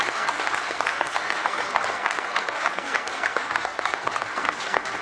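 Audience applauding, a dense run of clapping that slowly dies down.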